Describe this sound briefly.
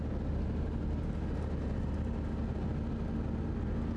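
Engine hum and road rumble heard from on board a moving road vehicle.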